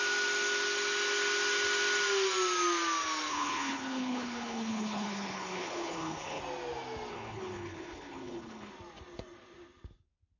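Router motor running at full speed, then switched off about two seconds in and spinning down, its whine falling steadily in pitch and fading over about eight seconds until it stops.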